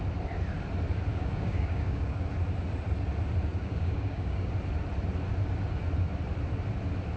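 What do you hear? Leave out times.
Cabin noise of a RapidKL MRT Kajang Line metro train running between stations, heard from inside the passenger car: a steady low rumble and hum of the wheels on the rails and the running gear.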